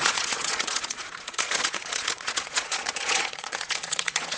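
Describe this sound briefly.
A plastic instant-noodle packet crinkling and crackling in a dense, uneven run of rustles as it is handled and pulled open.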